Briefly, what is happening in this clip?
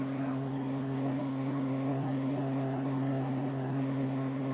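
Cirrus light aircraft's piston engine and propeller at takeoff, heard from inside the cockpit as a loud, steady drone.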